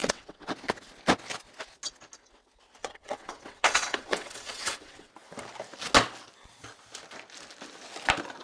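Cardboard shipping box being opened by hand: a blade slitting the packing tape, then the flaps pulled open, in a run of sharp cardboard cracks and scrapes, the loudest about five and a half seconds in.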